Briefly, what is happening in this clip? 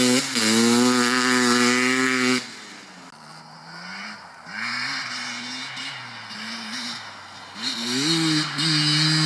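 Beta RR 300 two-stroke enduro bike with an FMF exhaust revving hard: the pitch climbs and is held high, with two brief breaks.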